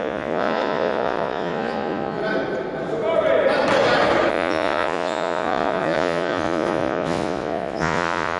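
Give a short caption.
Paddleball balls smacking off paddles, the wall and the floor at irregular intervals, each hit echoing in a large walled indoor court, over indistinct talking.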